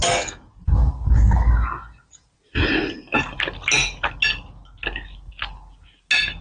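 Metal knives and forks clinking and scraping on ceramic dinner plates as food is cut and eaten, in short irregular clicks. About a second in there is a louder low sound lasting about a second.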